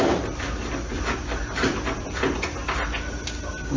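A hand tool knocking on metal right at the start, then a few faint clicks as a wrench is worked on the car's lower frame bolts.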